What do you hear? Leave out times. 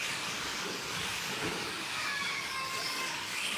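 Electric 1/10-scale 4x4 short course RC trucks running on a dirt track: brushless motors whining and rising and falling in pitch over a steady hiss of drivetrain and tyres.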